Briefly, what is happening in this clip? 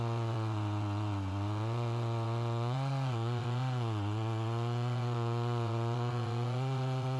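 Ported Homelite Super XL Auto two-stroke chainsaw cutting through a large log round. The engine runs continuously, its pitch sagging briefly several times as the chain bites under load.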